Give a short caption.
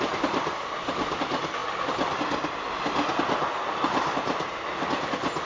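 Passenger train hauled by a WAP-5 electric locomotive passing at speed.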